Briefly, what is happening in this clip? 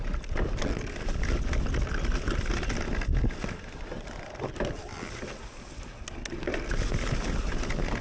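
Enduro e-mountain bike riding down a rough trail: tyres running over the trail surface and the bike rattling with many sharp knocks.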